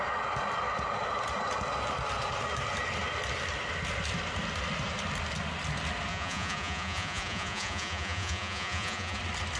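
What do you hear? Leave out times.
Sound decoder of a Bachmann OO gauge Class 90 electric locomotive model playing its running sound, a steady hum, while the train's wheels tick over the rail joints.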